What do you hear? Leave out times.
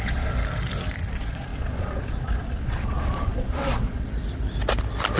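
A thin stream of water trickling faintly onto grass from a hole punched in a ute's floor pan, draining the flooded cab floor.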